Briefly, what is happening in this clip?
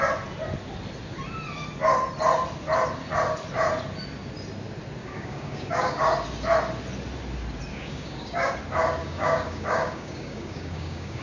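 A dog barking in short runs of three to five quick barks.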